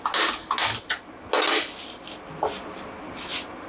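Irregular sharp clicks and metallic clanks: a handheld spark gas lighter clicking at a gas stove burner, and an aluminium kadhai knocking against the stove as it is set on the burner. The loudest clank comes about one and a half seconds in.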